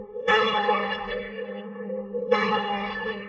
église de Therouanne (Pas-de-Calais) - clocher
cloche 2 - volée manuelle
Hauts-de-France, France métropolitaine, France, March 2022